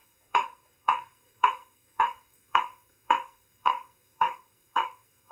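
Metronome set at 108 beats per minute, ticking steadily with even, short clicks a little under two per second.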